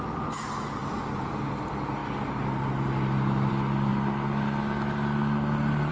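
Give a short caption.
A heavy diesel truck's engine pulling under load.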